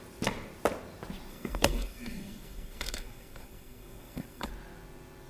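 Several separate sharp knocks and taps, the loudest with a dull thump a little over one and a half seconds in: footsteps on a wooden stage and things being handled at a lectern.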